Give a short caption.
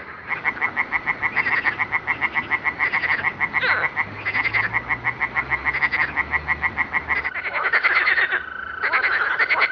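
A chorus of frogs croaking from a reedy pond.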